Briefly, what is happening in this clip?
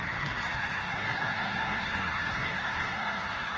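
Amtrak high-speed electric trainset passing at speed: a rushing noise with a high whine that builds to a peak, drops off suddenly.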